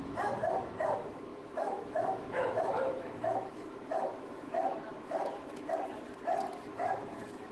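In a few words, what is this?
dog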